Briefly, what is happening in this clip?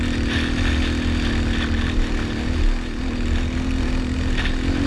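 Yamaha Raptor 250 quad's four-stroke single-cylinder engine at race throttle, heard from on board. It revs up through the gears with repeated drops in pitch at the shifts.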